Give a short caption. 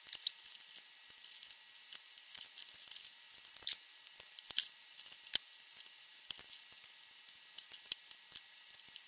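Small clicks, taps and scrapes of a record-player cartridge and its plastic cartridge carrier being handled as the old cartridge is taken out and the new one fitted.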